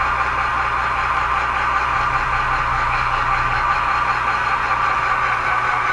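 HO-scale model locomotive's sound decoder playing a steady engine-running sound through its small onboard speaker.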